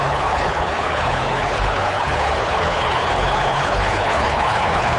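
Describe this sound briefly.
Steady arena crowd noise after a goal in an ice hockey game.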